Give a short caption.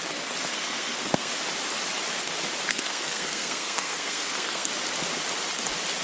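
Steady rain falling on the forest leaves and leaf litter, an even hiss with scattered single drops ticking louder now and then.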